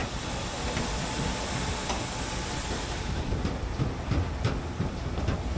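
Steady rumble and high whine of jet aircraft noise on an airport apron, with footsteps knocking on metal boarding stairs, most of them in the second half.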